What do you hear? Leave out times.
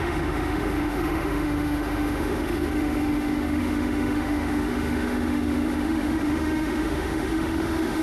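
Diesel engine of a JCB Vibromax VM115 single-drum road roller running steadily, a low hum with a few held tones.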